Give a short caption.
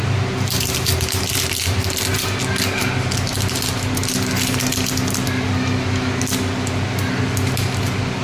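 Wrapped toffees and sweets being handled and set down, their plastic wrappers crinkling in several short clusters, over a steady low hum.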